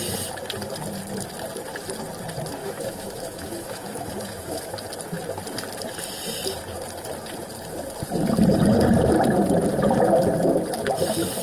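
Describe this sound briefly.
Scuba diver breathing through a regulator, heard underwater.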